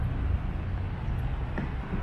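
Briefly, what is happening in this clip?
Steady city street traffic noise on wet roads: a continuous low rumble with a hiss over it, and a few faint ticks.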